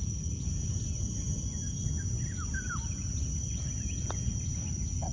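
Steady high-pitched insect chorus over a low rumble, with a few faint bird chirps. About four seconds in comes a single light click: a putter striking the golf ball.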